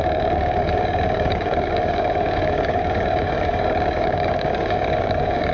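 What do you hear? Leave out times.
Mini bike's small engine running steadily as it is ridden, a constant drone that holds the same pitch throughout.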